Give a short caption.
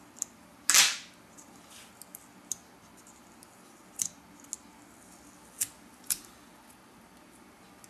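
Adhesive tape and foil shielding being peeled off a smartphone's motherboard by hand: scattered light clicks and crackles.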